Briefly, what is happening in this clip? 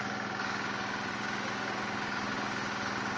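Belt-driven arecanut de-husker machine running steadily, stripping husks from the nuts, with a constant mechanical hum holding several steady tones.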